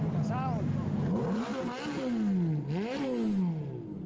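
Ferrari F430's V8 engine revved in repeated throttle blips, about three times. Each time the pitch rises quickly and then falls back.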